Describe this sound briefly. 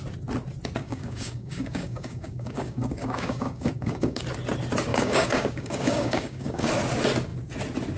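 Cardboard toy box being opened and a clear plastic blister tray slid out and handled: irregular scrapes, clicks and rustles of cardboard and stiff plastic, over a steady low hum.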